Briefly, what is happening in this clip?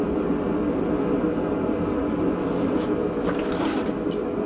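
Hydraulic forging press running steadily as a punch is driven into a glowing steel block to punch a hammer eye, with scattered sharp metallic clinks and ticks over the drone.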